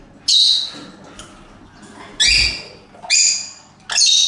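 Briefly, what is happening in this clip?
Peach-faced lovebirds calling in runs of short, sharp, high-pitched chirps.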